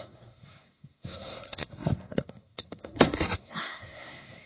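Handling noise: rustling and rubbing on the microphone with a few sharp knocks as the camera is picked up and turned around.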